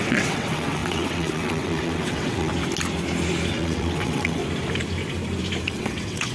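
Room tone in a small enclosed shop: a steady low hum with a few short, sharp clicks.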